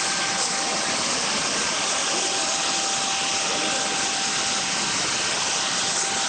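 Jet turbine running steadily: an even, loud rush with a faint steady whine through it.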